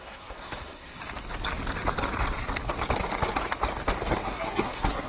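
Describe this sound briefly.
Mountain bike descending a rough downhill trail, heard from a GoPro on the rider: tyres crunching over gravel and rock, with rapid irregular rattling and knocking from the bike and a low wind rumble on the microphone.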